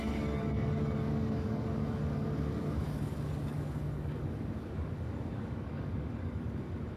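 Road and engine noise of a moving car heard from inside the cabin, with a few steady low tones for about the first three seconds.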